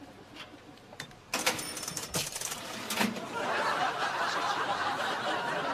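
Cash register being worked at a canteen till: key clicks and a sharp clatter with thin beeps, then, about three and a half seconds in, a steady wash of crowd laughter and chatter.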